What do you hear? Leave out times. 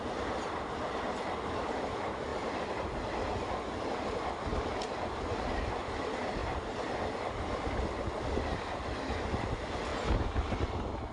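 Electric locomotive's horn sounding a long blast with a short break.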